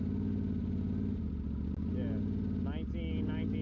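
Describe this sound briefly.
Can-Am Outlander 850 XMR's V-twin engine idling, with an indistinct voice over it at times.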